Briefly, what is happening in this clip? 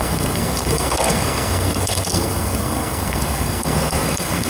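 Macaroni and cheese sizzling and crackling in a hinged cast-iron pan over a gas camp stove.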